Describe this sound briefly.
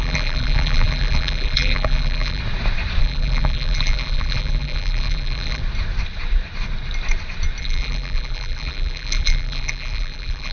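Bicycle on the move: a steady rumble of road and wind noise, with a few sharp clicks and rattles from the bike.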